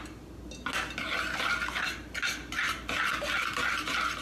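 A spoon stirring a runny melted chocolate peanut butter mixture in a glass measuring jug, scraping and clinking against the glass in quick, irregular strokes that start about a second in.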